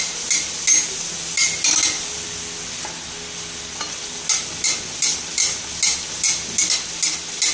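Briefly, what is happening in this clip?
Metal spatula scooping hot oil over an aloo kachori deep-frying in a steel kadai.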